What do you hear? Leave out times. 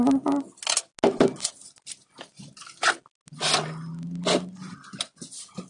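Silver duct tape being handled and pressed onto a metal corner clamp: rustling and crinkling, with a few short sharp clicks.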